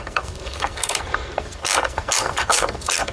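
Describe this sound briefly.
A ratchet wrench clicking as it turns a bolt on the scooter: two sharp clicks.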